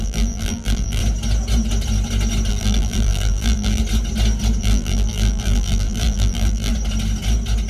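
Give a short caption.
LS1 V8 engine idling, heard at the exhaust as a steady, rhythmic pulsing with a strong low rumble. It idles at a speed the owner wants set higher.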